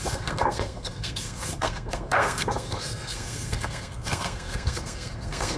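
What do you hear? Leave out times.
Pages of a hardcover picture book being turned by hand, one after another: paper rustling and flapping, with sharp slaps and taps at irregular intervals.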